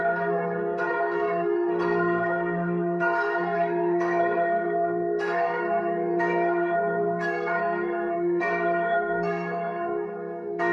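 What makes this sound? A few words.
church bells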